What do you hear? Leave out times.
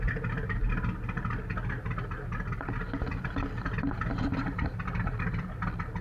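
Motorboat engine running steadily with a low hum, under scattered sharp knocks and rattles.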